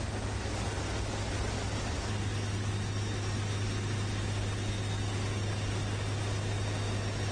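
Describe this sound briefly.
Steady drone of a C-130's turboprop engines and rushing air inside the cargo hold in flight with the rear ramp open: a loud, even rush over a constant low hum.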